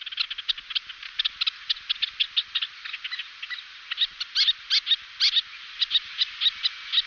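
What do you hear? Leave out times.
Little terns calling.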